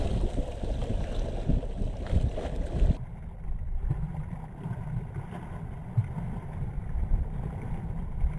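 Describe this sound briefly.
Wind blowing over the microphone with choppy sea water lapping, heavy in the low end.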